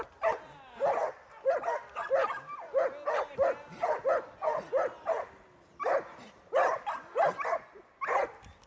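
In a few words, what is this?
dog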